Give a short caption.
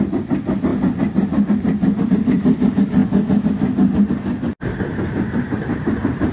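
Narrow-gauge steam train passing close by, its wheels clattering rhythmically over the rail joints.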